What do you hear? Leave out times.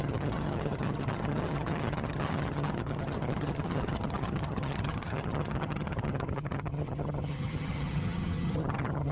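Yamaha MT-09 Tracer motorcycle riding along, its three-cylinder engine running under heavy wind rush on the microphone.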